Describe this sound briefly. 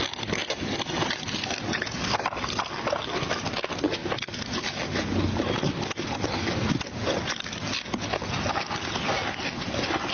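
Close-miked eating: steady chewing and lip smacking, a dense run of small crackling clicks, with fingers picking apart charcoal-grilled fish.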